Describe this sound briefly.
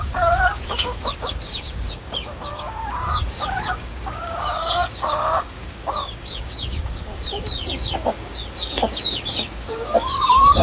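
Flock of young chickens vocalising while feeding: rapid, high, falling peeps go on throughout.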